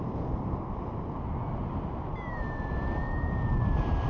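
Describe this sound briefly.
Wind rushing over the helmet-camera microphone in flight, swelling in two gusts. Over it, a BlueFly flight variometer sounds.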